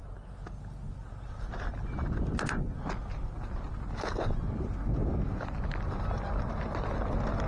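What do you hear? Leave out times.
Handling noise of a plastic tackle box and a soft gear bag.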